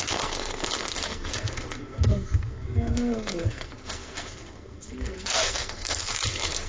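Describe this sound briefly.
Foil wrapper of a 2023 Certified NFL trading-card pack being torn open and crinkled by hand. It comes as faint, short bursts of rustling with quiet pauses between them.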